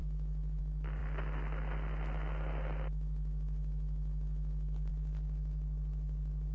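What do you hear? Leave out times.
Steady low electrical hum with three bursts of static hiss.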